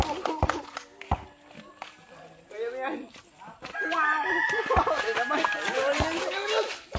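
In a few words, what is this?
voices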